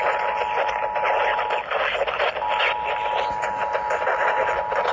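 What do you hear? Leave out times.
Weather radio's speaker sounding the EAS two-tone attention signal, a steady two-note alert tone, heard over a loud rushing hiss.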